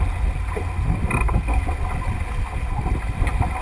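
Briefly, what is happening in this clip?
Wind buffeting the microphone of a deck-mounted camera on a Melges 24 sailboat under sail, with water rushing and splashing along the hull.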